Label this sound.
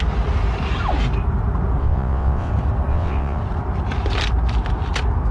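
spray paint can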